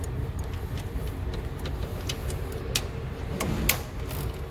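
A handful of sharp, scattered metallic clicks and clinks, mostly in the second half, from a socket wrench and extension being handled on the camshaft bearing cap bolts of an open engine. A faint steady low hum runs underneath.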